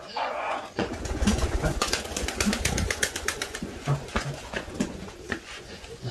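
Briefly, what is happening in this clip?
Soft, low bird calls, cooing a few times at intervals.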